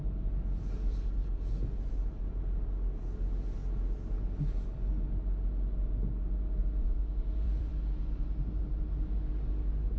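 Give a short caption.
Car interior road noise while driving on a wet road: a steady low rumble of engine and tyres.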